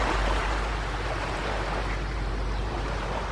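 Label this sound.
ocean waves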